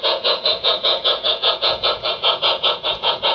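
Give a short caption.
On30 model steam locomotive's onboard sound system playing fast, even chuffs while the engine runs.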